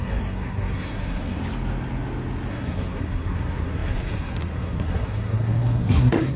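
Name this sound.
crane engine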